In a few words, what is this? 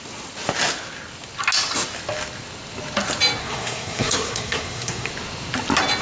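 compressed air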